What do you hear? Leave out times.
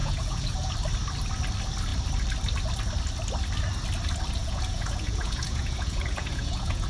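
Water from an ornate garden fountain falling in drops and thin streams into its basin: a dense, steady patter of small splashes over a low rumble.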